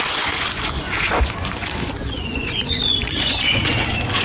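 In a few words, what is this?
ambience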